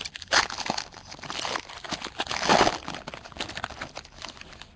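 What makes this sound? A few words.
foil wrapper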